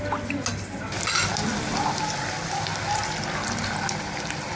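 A metal spoon clinks a couple of times against a plate, then cornflour water goes into a hot pot of sauce and shallots with a loud splash about a second in, followed by steady sizzling and bubbling as it is stirred.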